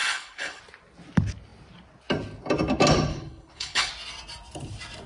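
New sway bar end link for a BMW X3 F25 being handled and fitted against the front strut: one sharp metal click a little over a second in, then a run of knocks and scrapes about halfway through.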